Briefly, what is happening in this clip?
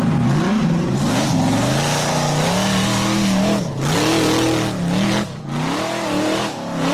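Rock bouncer buggy's supercharged 6.0 engine revving hard under load on a steep dirt hill climb, the revs rising and falling over and over.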